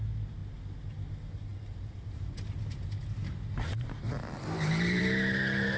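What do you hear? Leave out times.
Car engines rumbling steadily.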